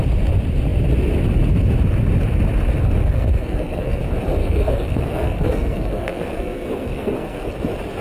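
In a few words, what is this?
snow scraping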